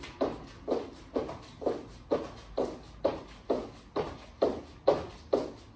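Feet landing on a wooden floor in a steady run of jumping jacks, about two landings a second.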